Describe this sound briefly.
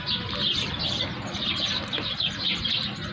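A flock of small birds chirping and twittering continuously, many short overlapping chirps.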